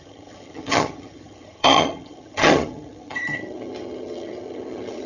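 Microwave oven being shut and started to melt butter: a couple of sharp clacks about one and a half and two and a half seconds in, a short beep, then the oven running with a steady hum.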